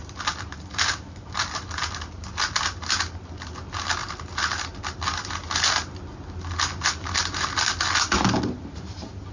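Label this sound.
puzzle cube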